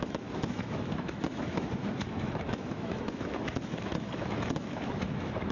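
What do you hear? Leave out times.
Aerial fireworks display: a dense, continuous crackle of bursting shells punctuated by many sharp bangs.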